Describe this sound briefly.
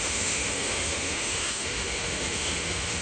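Metal-spinning lathe running steadily with an aluminium pot turning on its spindle, under a low motor hum. A hissing rub swells and fades several times as a cloth is pressed against the turning metal.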